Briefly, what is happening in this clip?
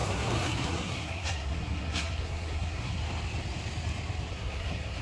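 Steady low drone of an idling engine.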